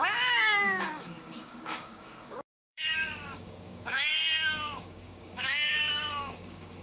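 Domestic cats meowing: one meow rising and falling in pitch near the start, then, after a brief break, three long drawn-out meows in a row about a second and a half apart.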